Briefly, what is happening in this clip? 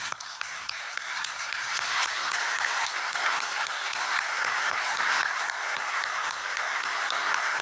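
Audience applauding.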